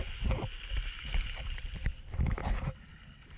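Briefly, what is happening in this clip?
Water splashing and sloshing around a camera held at the surface while people swim, in repeated rumbling surges.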